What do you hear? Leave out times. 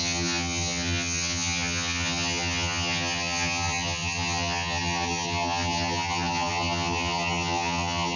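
Water running from a garden hose and splashing onto soil, a steady rushing sound.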